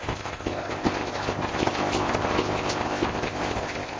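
Water running or pouring, with a steady rush and irregular small drips and plops.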